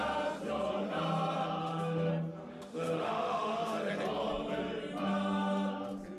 San Marzano, Taranto, Italy. Sonic memory: Tuning on IntSocialism in Southern Italy.
People fighting against the installation of one of the biggest landfill in southern italy, in a moment of rest after a big demonstration in the square, dreaming and tuning on Linternazionale socialism. The fight was supressed in the silence of local population, adding another source of probable pollution on an already compromised land.
San Marzano di San Giuseppe Taranto, Italy, January 2008